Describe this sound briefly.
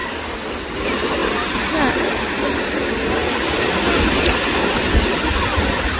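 Small North Sea waves breaking and washing up the beach.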